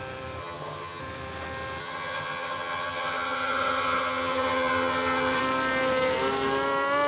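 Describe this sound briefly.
Motor and propeller of a radio-controlled foam model airplane whining steadily in flight.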